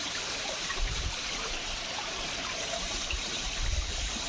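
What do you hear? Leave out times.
Water trickling and running over rocks in a small hillside stream, a steady rushing hiss, with a few short low thumps.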